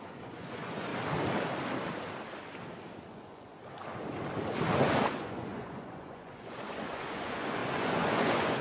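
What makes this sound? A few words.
ocean waves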